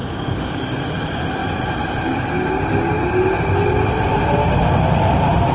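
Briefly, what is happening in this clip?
Thomson-East Coast Line CT251 metro train at a station: a steady high door warning tone with a burst of quick beeps.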